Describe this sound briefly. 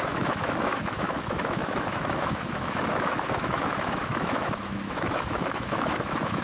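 Motorcycle riding at speed: a steady rush of wind over the microphone, with the engine's hum faintly underneath.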